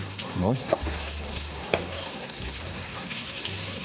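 Diced bacon and cherry tomatoes sizzling steadily in olive oil in a frying pan, with a couple of sharp knife taps on a wooden cutting board about one and two seconds in.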